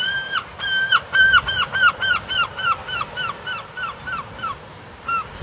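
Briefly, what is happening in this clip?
A gull calling.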